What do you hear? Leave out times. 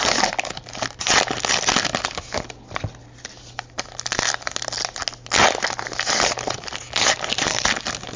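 Trading-card pack wrappers being torn open and crinkled by hand: irregular crackling and rustling, one pack after another.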